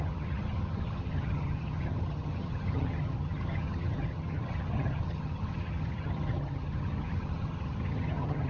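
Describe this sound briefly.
Motorboat engine running steadily at cruising speed, a constant low drone, with the wake churning and splashing behind the boat.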